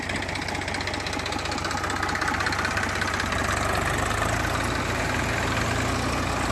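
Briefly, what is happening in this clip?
Diesel tractor engines running under load as a Swaraj 735 FE drives a tractor-mounted soil loader that is digging and conveying earth, with a Massey Ferguson tractor running alongside.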